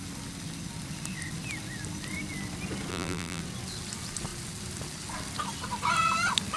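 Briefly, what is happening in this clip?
Chickens clucking and calling.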